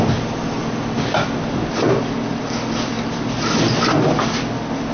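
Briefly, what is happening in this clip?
Light knocks and crinkles of food and tableware being handled at the table, with a steady room hum.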